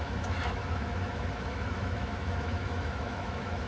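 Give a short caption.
Spaetzle frying in hot garlic butter and oil, a steady sizzle over a constant low hum, with a few faint clicks of metal tongs against the pot.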